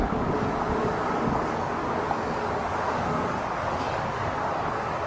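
Steady outdoor rumble of distant engines and machinery, with a faint steady hum.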